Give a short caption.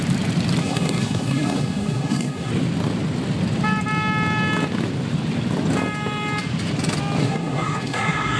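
A large group of motorcycles rumbling steadily as they ride past.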